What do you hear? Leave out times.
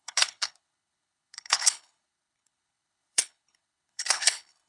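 Tara TM-9 striker-fired pistol being reassembled: a string of sharp clicks and clacks, some in quick pairs, as the slide is fitted back onto the frame and worked.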